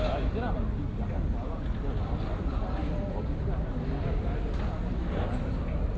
Aarau, Rathausgasse, Schweiz - walkrathausgasse
Walk from the Rathaus to the record shop, afternoon, the restaurants and bars prepare for the party at the evening, cars, no busses.
Aarau, Switzerland, 30 June 2016, 13:10